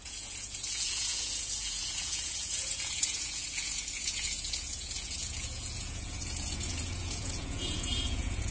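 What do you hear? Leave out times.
Hands squish and slosh raw pork pieces in a steel bowl of water, with small wet splashes.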